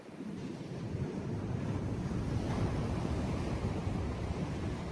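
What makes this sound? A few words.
ocean waves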